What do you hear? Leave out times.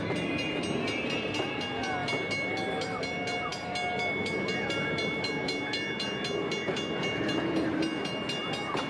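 Passenger cars of a train rolling steadily past a level crossing with rumble and rattle, while the crossing-signal bell rings rapidly and without a break.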